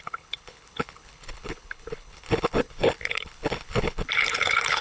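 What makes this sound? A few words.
scuba bubbles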